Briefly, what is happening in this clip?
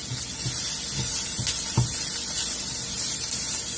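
Chopped garlic and onion frying in oil in a stainless steel pan, a steady sizzling hiss, with occasional clicks and scrapes of a spatula stirring against the pan.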